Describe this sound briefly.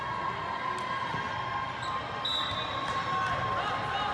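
Volleyballs being hit and bouncing in a large multi-court gym: scattered sharp smacks over a steady hubbub of players' and spectators' voices, with a few high held tones.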